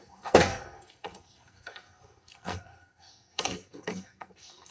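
Scattered metallic clicks and knocks from a wrench on the flare-nut fittings as the copper refrigerant pipes are connected and tightened at the back of a split air conditioner's indoor unit. The loudest knock comes about half a second in, with lighter clicks after it.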